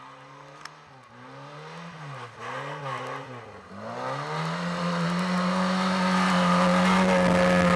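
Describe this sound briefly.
Old Lada sedan's engine revved hard as the car spins its wheels and slides on snow. It starts with a few quick throttle blips.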